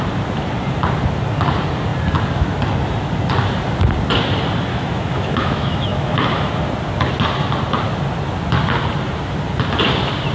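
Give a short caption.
Scattered, irregular sharp taps and knocks over a steady low outdoor background rumble.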